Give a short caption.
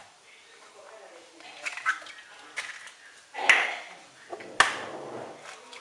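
Four eggs cracked one by one against a stainless steel pot and dropped in, with sharp knocks of eggshell on metal several times across the stretch and light handling clatter between them.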